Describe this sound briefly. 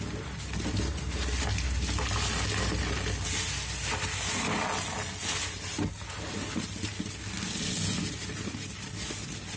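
Soapy foam sponges cut from mattress foam, squeezed over and over by rubber-gloved hands in a sink.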